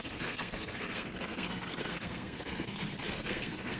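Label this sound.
engine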